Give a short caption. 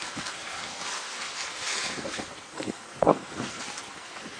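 Small waves lapping against the hull of a small boat, with wind on the microphone and irregular sharp knocks scattered throughout.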